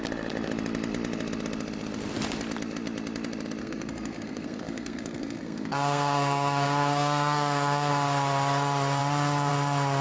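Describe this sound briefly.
Gas chainsaw felling a tree.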